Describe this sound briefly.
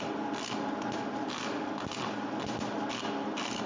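Stick-welding arc on a 7018 electrode crackling and popping in irregular spurts that flare and drop out, over a steady hum. The rod will not run properly on this welder.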